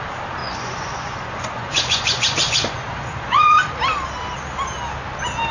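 German Shepherd puppy giving a string of short, high yips and whines that fall in pitch, starting about three seconds in, the first one the loudest. Just before, a quick run of about seven sharp high clicks.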